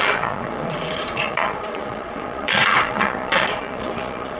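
Metal clinks and clanks as a screwdriver works steel parts loose from a CD009 manual transmission's gear stack and shift selector during teardown. A handful of sharp knocks, the loudest right at the start and about two and a half seconds in.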